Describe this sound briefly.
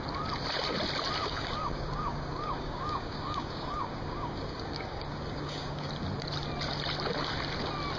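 Water lapping with a handful of short splashes as a hooked chum salmon thrashes at the surface.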